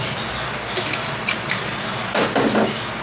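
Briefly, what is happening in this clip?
Handling noises from small objects: a few light clicks.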